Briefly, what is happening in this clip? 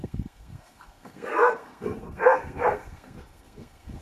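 A dog barking while two dogs play-fight.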